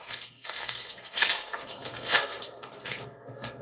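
Crinkling and rustling of a trading-card pack wrapper being torn open and handled, a dense crackle of quick small noises that thins out toward the end.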